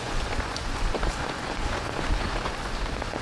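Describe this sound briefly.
Heavy rain falling steadily: a dense, even hiss of rain with many close individual drop impacts pattering through it.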